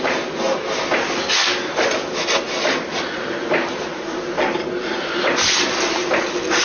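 Handling noise on a steel Wheel Horse mowing deck: a hand rubbing and brushing over the metal, with a few sharp knocks or clicks, the loudest about five and a half and six and a half seconds in, over a faint steady hum.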